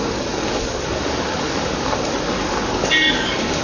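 Road traffic noise from vehicles driving past, with a short horn toot about three seconds in.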